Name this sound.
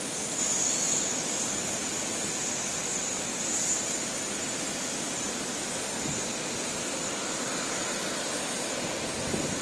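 jet engine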